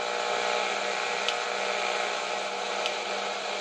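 Shortwave static hissing steadily from a HamGeek DSP-01 software defined radio's speaker in AM mode at 14 MHz, with no station tuned in. A low steady hum runs underneath, and two faint ticks come about a second and a half apart.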